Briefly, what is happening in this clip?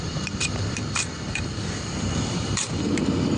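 Knife scraped along a ferrocerium rod to throw sparks at a camp stove burner: several sharp, irregularly spaced scrapes. Steady wind rushes on the microphone underneath.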